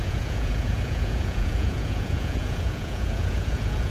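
Ferry's engines rumbling steadily, heard from the open deck, with a steady hiss over the low rumble.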